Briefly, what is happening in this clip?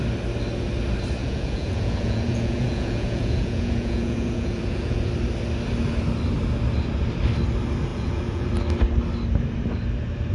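CPTM Series 8500 electric train standing at the platform.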